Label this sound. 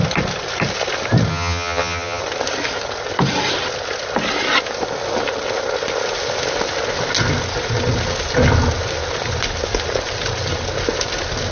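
frying food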